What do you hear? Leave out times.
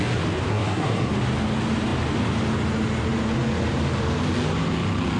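Monster truck engines running and revving, the pitch rising and falling continuously.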